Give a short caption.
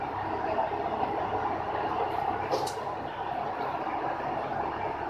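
Kanto Railway diesel railcar standing at the platform with its engine idling, a steady hum and rumble.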